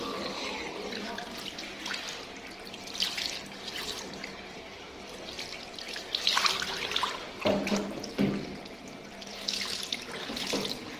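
Water running from a bathroom sink tap and splashing over hands held under the stream to feel whether it is warm, with louder splashes a few times.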